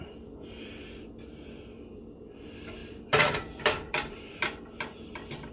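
Utensil clinking against a ceramic dinner plate as meat is put onto it: a string of about six sharp clinks starting about halfway in, the first the loudest. A steady low hum runs underneath.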